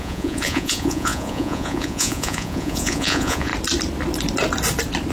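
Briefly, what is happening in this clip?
Close-up mouth sounds of a person eating spicy braised carp: chewing, sucking the flesh off the bones and biting, with frequent sharp clicks and smacks.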